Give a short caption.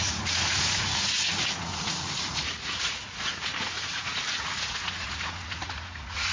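Nylon fabric of a pop-up tent rustling and swishing as it is handled.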